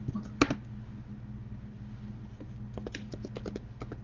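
Light clicks and taps of food and small utensils being handled on a wooden cutting board, with one sharper knock about half a second in, over a steady low hum.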